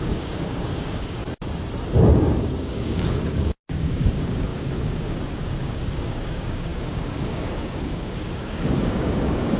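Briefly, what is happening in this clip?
Storm noise of wind and rain.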